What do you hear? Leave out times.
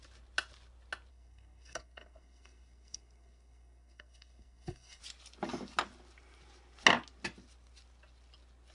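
Small metal parts clicking, tapping and scraping as brass switch contact arms are fitted and screwed onto an electromechanical light chaser's metal frame.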